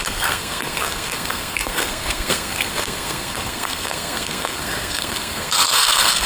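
Dry Raisin Bran flakes being chewed, with faint scattered crunches. About five and a half seconds in comes a louder rustle of about a second, as the spoon digs into the dry flakes in the bowl.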